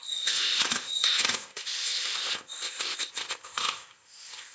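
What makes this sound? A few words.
power drill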